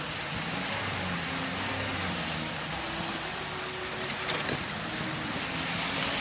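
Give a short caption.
Box truck's engine revving up and down as the truck strains to pull out of a deep snowbank, over a steady hiss.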